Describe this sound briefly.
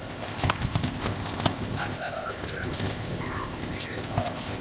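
Wrestling shoes stepping and shuffling on the mats as many wrestlers move in stance, giving quick irregular footfalls and a few short squeaks.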